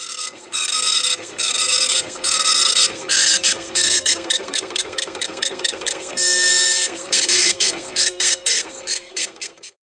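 Dot matrix printer printing: the print head buzzes across the page in repeated passes of about half a second to a second, with short breaks between them, and a run of quicker, shorter passes in the middle.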